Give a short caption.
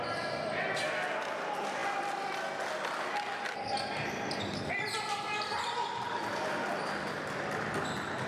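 Basketball dribbled on a gym floor amid live game sound: repeated ball bounces and the voices of players and spectators calling out, echoing in a large hall.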